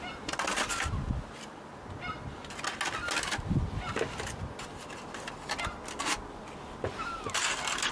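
A cut-open plastic milk bottle and fat balls being handled: irregular plastic clicks, knocks and crackles as the balls are pushed into the bottle, with a few short squeaks.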